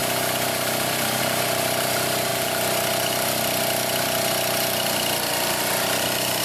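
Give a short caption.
Gasoline engine of a Lindsay 40 CFM tow-behind air compressor running steadily on its first run after its carburetor and fuel lines were cleaned.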